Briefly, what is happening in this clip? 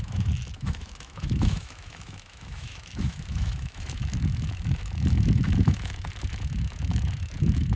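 Mountain bike riding down a dirt trail: a gusty low rumble from the tyres and the wind, with scattered clicks and rattles from the bike.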